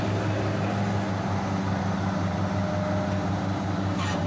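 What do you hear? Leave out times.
Caterpillar 318CL crawler excavator's diesel engine running steadily as the machine digs.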